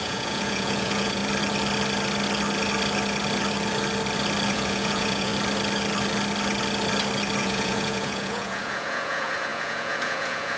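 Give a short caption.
Hwacheon VT 4500 vertical turning lathe taking a heavy roughing cut on a steel ring: a steady machining drone with a constant low hum.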